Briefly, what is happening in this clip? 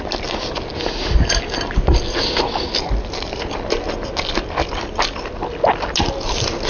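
Close-up eating of crispy pata, deep-fried pork knuckle: crisp skin crunching and crackling under the teeth with chewing between bites, in irregular sharp clicks.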